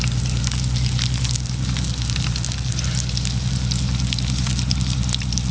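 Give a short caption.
Rapid, crackly scraping of a hand shredder cutting strips from a firm green mango, many quick strokes in a row.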